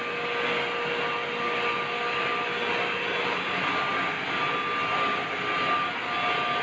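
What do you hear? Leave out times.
Steady loud drone of an ice plant's refrigeration machinery running, compressors and motors, with a few steady whining tones held over the noise.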